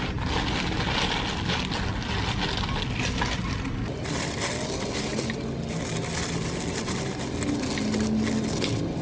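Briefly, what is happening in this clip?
Thin plastic food bags and a plastic glove crinkling and rustling faintly in short, irregular spells as hands handle lettuce and tomato slices.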